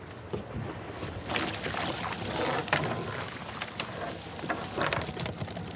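Water streaming off a cast net and a catch of live pogies flapping and slapping on a boat deck: a run of quick splashes and slaps.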